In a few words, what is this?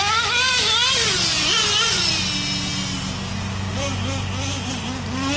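RC car engine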